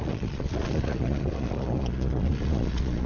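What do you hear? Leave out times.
Wind buffeting the microphone as a Commencal Meta TR29 mountain bike rolls down a dry dirt trail, with a steady crunch of tyres over dirt and leaves and scattered clicks and rattles from the bike.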